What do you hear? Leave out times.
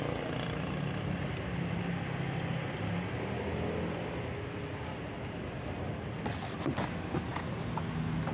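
Steady street and traffic noise from passing vehicles.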